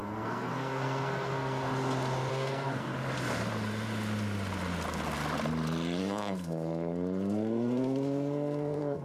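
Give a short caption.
Two rally cars on a loose gravel stage: a Fiat Grande Punto rally car accelerates away.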